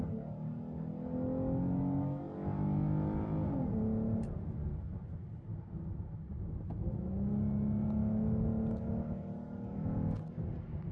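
2015 Dodge Charger engine breathing through a Flowmaster exhaust as the car accelerates, heard from inside the cabin. The pitch climbs and falls away at an upshift about three and a half seconds in, runs lower for a few seconds, then climbs again and drops at another shift near the end.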